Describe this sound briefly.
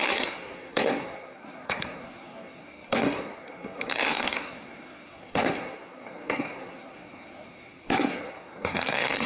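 Jorge M52 'Meduza' firework battery firing.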